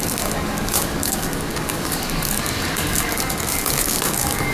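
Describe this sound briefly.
Clear plastic shrink-wrap being torn and peeled off a cardboard trading-card box, crinkling with scattered sharp little crackles and clicks.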